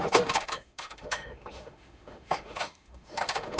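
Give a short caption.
Handling noise of a sheet-steel tool board being shifted and fitted against a wall: many irregular light clicks, knocks and scrapes of metal, with a screwdriver and small tools touching the steel.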